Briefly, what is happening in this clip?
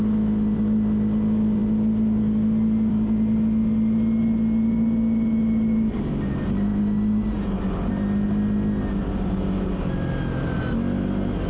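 ATV engine running under way at a steady speed.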